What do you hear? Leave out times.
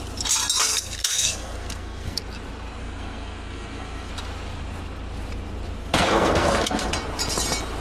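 Pieces of scrap metal, among them a length of pipe, clanking and clattering in several bursts as they are handled and thrown onto a load, over a steady low rumble.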